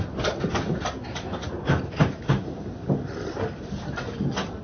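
Close-up eating sounds: irregular sharp clicks and smacks from chewing and from chopsticks picking food out of a ceramic rice bowl.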